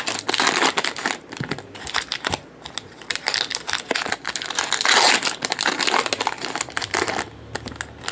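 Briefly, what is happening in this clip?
Foil Upper Deck hockey card packs being torn open and their wrappers crinkled, one pack after another.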